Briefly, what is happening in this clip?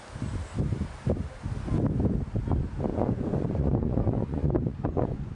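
Wind buffeting the microphone in gusts.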